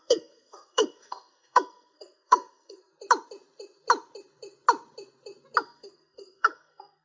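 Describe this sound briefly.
Watercock calling: a long series of short notes, each falling in pitch.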